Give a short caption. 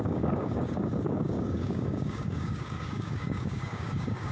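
A motorcycle running while on the move, with steady wind noise over the microphone.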